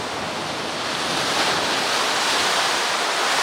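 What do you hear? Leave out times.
Ocean surf: waves breaking and washing in as a steady rush.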